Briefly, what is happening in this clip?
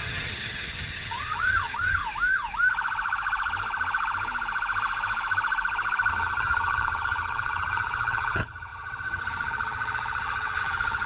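Police motorcycle siren.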